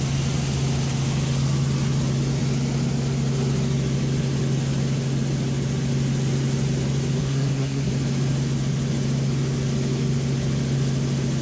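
Helicopter engine and rotor heard from inside the cabin in flight: a steady drone with a strong low hum.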